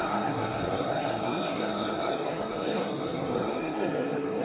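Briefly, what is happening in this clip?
F-35 fighter jet's turbofan engine running, a steady high whine over a broad rush.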